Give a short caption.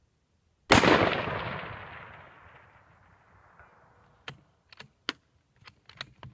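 A single shot from a .308 bolt-action rifle (a Georgia Precision Remington 700), very loud and sharp.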